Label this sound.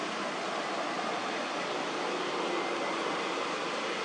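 ambient noise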